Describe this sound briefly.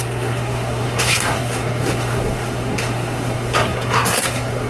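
Small handling noises over a steady low hum.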